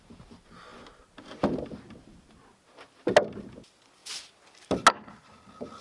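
Wooden boards and blocks knocking onto timber floor joists as lumber is set down and shifted, in several separate knocks a second or two apart.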